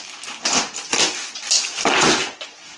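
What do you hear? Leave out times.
A small dog ripping and scratching at a cardboard box to get at food inside, with irregular rapid cardboard scraping and tearing noises.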